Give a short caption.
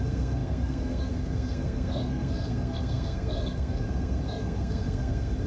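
Freight train running at speed heard from the locomotive cab: a steady low rumble of wheels and running gear on the rails, with a constant hum and faint short high chirps scattered throughout.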